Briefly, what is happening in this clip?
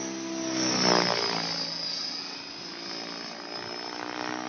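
Radio-controlled model helicopter in flight: a steady high whine from its drive over a rotor sound whose pitch keeps rising and falling as it manoeuvres. One sharp knock comes late on.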